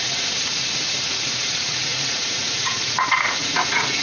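Finger-cut carrots and raisins frying in about a cup of hot oil, a steady sizzle. A few short clinks of stirring against the pot come about three seconds in.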